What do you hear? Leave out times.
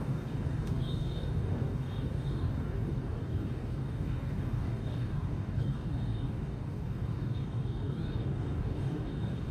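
Steady street traffic noise, a continuous low hum of road vehicles running nearby.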